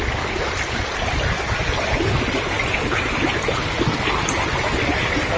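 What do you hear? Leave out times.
Shallow creek water flowing steadily over gravel and out of concrete culvert pipes that have just been cleared of a debris clog.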